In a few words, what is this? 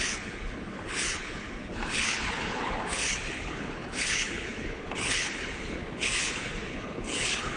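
chalk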